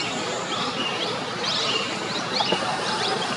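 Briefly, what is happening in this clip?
Outdoor forest ambience.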